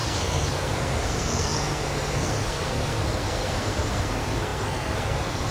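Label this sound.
ambience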